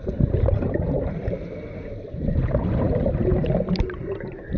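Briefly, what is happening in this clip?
Scuba diver breathing through a regulator underwater.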